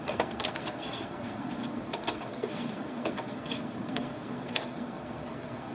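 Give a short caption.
Scattered light clicks and taps of paper and craft tools handled on a work table, irregular and faint.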